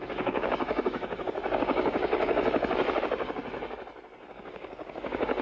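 Light helicopter landing, its main rotor's rapid blade chop loudest in the middle, easing off, swelling once more and then cutting off abruptly near the end.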